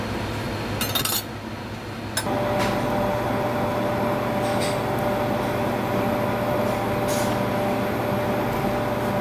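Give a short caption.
Steady background hum of kitchen machinery.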